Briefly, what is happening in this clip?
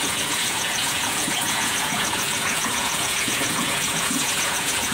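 Steady rush of running water, even and unbroken.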